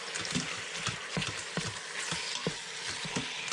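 Wooden spoon stirring cubed raw chicken in the stainless steel inner pot of an Instant Pot on sauté, knocking and scraping against the pot two or three times a second over a steady sizzle.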